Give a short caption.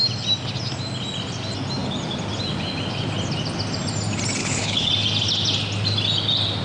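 Woodland ambience fading in: several birds chirping and trilling over a steady low hum.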